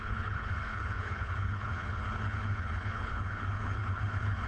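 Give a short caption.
2014 Yamaha R1's inline-four engine at a steady cruise under heavy, constant wind and road noise, its note faint and rising and falling slightly. The engine is being run in, held below 6,500 rpm.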